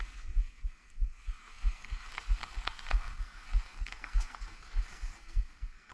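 Footsteps thudding about twice a second at an even walking pace, over a steady higher hiss with scattered clicks.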